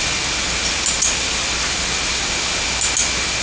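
Three faint computer mouse clicks, each a quick double tick of button press and release: about half a second in, about two and a half seconds in, and at the very end, over near-silent room tone.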